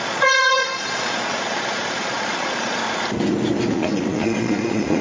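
A train horn gives one short toot about half a second in; from about three seconds in a steady low rumble of the train running sets in as it pulls away.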